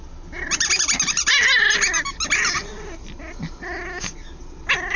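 Five-week-old puppy growling in play, high-pitched and wavering. A long run of growls starts about half a second in and lasts about two seconds, with shorter bursts near four and five seconds.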